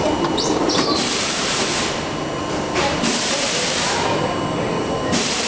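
Stationary R42 subway car with its side doors sliding open, clunking as they go, while air hisses three times.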